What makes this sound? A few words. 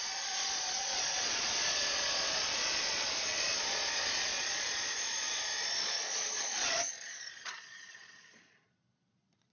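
circular saw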